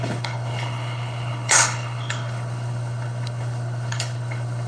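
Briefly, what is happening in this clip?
Clicks from a hand torque driver tightening screws into an RC truck chassis.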